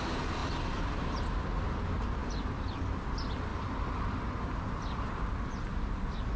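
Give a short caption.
Steady city street traffic: car engines and tyres on the road.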